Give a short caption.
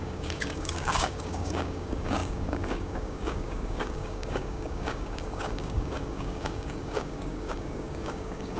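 A person biting and chewing crunchy raw vegetables close to the microphone.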